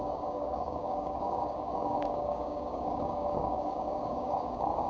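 Lowercase ambient musique concrète: a steady, dense drone of dull noise with several held tones layered through it, and a faint click about halfway through.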